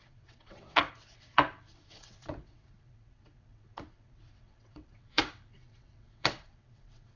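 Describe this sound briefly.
A thick new tarot deck being hand-shuffled while it is still stiff and being broken in: irregular soft card clicks and slaps.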